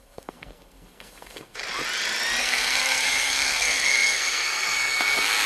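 Electric animal clippers switched on about one and a half seconds in, spinning up and then running with a steady high-pitched whine as they shear a mule's coat. Faint clicks and rustles before they start.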